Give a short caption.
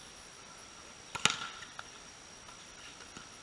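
Scattered sharp slaps and knocks of a volleyball being hit and bouncing on a concrete court.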